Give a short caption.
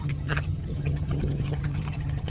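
Black Labrador eating from a bowl held close: many irregular crunches and clicks of the dog chewing dry kibble mixed with a soft topping, over a low, steady rumble.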